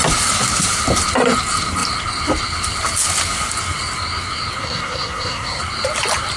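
Night chorus of insects and frogs, a steady trilling with one thin pulsing trill about five beats a second. Over it come a few short knocks and splashes as a catfish is pulled from the water on a set line.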